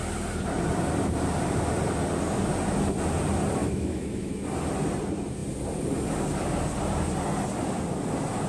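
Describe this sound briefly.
Automatic car wash heard from inside the car's cabin.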